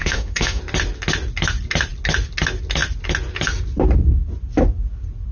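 Hand-pump pressure tester being worked in quick, even strokes, about three a second, pressurizing a Stihl MS170 chainsaw's crankcase to 9 or 10 psi to find an air leak. The pumping stops about four seconds in, followed by two knocks.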